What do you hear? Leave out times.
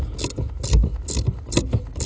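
Spanners working a 13 mm bolt on a VW Golf Mk4 clutch pedal as it is tightened: a long run of rapid metallic clicks.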